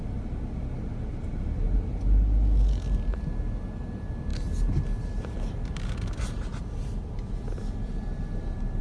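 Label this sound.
car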